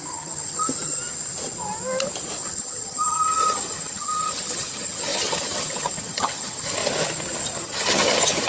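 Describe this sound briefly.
Steady high insect trill.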